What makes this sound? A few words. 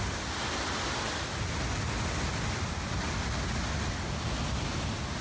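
waterfall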